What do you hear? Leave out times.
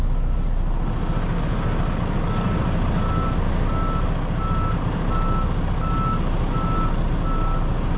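Semi-truck diesel engine running under the cab while the rig is backed up.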